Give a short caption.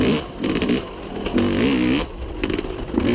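Two-stroke engine of a 1998 Yamaha WR250Z enduro bike with a Pro Circuit exhaust, revving hard and dropping off the throttle over and over while riding a dirt track, with a raw, rapidly rising and falling note.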